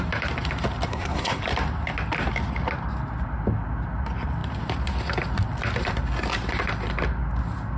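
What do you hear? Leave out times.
Light clicks, snaps and cardboard rustling as small flocked toy rabbit figures are worked free of a cardboard display box insert. The sounds come in scattered clusters with short pauses between.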